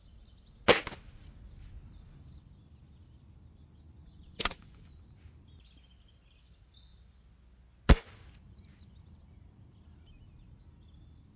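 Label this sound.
air rifle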